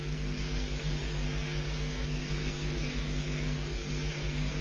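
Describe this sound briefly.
Steady electrical mains hum and buzz with a hiss over it: the self-noise of a nest webcam's audio line.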